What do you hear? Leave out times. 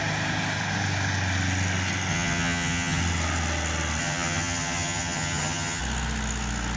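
Mahindra tractors' diesel engines labouring under heavy load, revving up and falling back several times as they strain to drag a soil-loaded trolley that is bogged in soft ground.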